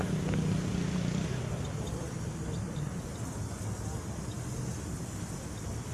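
23-90 Baker steam traction engine working under load on a belt-driven Baker fan: steady running noise of the engine and fan. A strong low steady tone fades out about a second in, leaving a rougher running noise.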